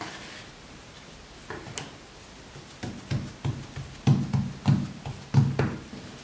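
Fingertips pressing and patting a ball of yeast dough flat on a floured wooden board: a run of soft, dull thumps, a few a second, starting about two and a half seconds in. A brief light rustle and knock at the start.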